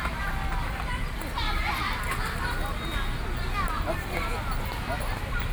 榮星公園, Zhongshan District - Kids sounds
Kids play area, Binaural recordings, Zoom H4n+ Soundman OKM II
Taipei City, Taiwan, 20 January 2014